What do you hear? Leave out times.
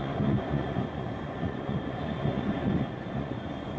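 Class 66 diesel locomotive's two-stroke EMD V12 engine running with a steady drone and a thin high whine as it moves slowly.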